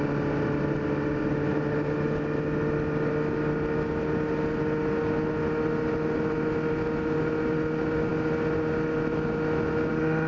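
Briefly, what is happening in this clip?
Kawasaki Z1000's inline-four engine through a 4-into-1 exhaust, running at a steady speed while riding.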